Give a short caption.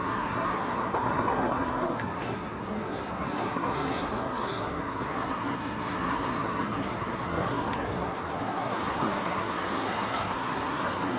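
Road traffic.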